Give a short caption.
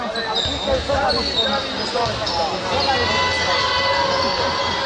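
A basketball being bounced on the court by a free-throw shooter between his two attempts, over the chatter of many voices in the hall.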